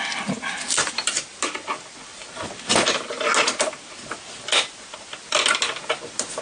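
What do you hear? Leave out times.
Irregular small clicks, taps and rustles of hand work at a bench vise: a small model train motor being shifted in the vise jaws and masking tape pressed onto it.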